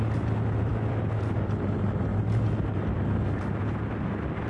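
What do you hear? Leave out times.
Honda PCX 160 scooter riding at speed: a steady low engine drone under loud wind noise on the microphone.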